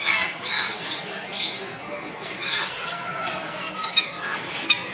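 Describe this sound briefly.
Several birds chirping and calling in short, sharp, mostly falling notes.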